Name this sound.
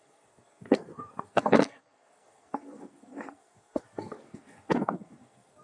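scuffing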